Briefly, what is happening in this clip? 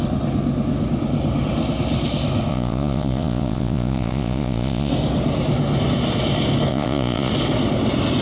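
Union Pacific diesel locomotives pulling a grain train out of a tunnel: a steady low engine rumble that slowly grows louder as they approach.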